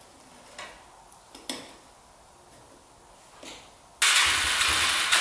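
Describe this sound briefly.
A few light knocks of hands and tools on the ATV.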